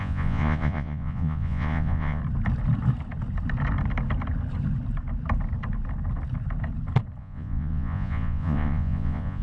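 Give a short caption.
Wind buffeting the microphone of a camera mounted on a Windrush 14 catamaran sailing fast in strong wind, with water and spray rushing past the hulls.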